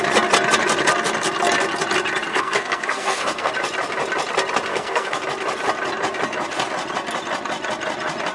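Homemade jaw crusher running and crushing fired brick and concrete rubble, its jaws making a rapid, steady, rhythmic clatter with a mechanical hum underneath.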